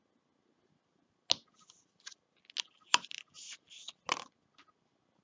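Nail stamper and metal stamping plate handled while the design is picked up: a handful of sharp clicks and short scraping sounds, the loudest click about halfway through.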